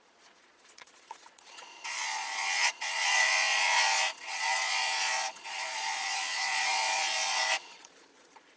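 Gouge cutting a spinning spalted maple bowl blank, its voids filled with epoxy putty, on a wood lathe: a steady hiss that starts about one and a half seconds in, breaks off briefly three times, and stops near the end.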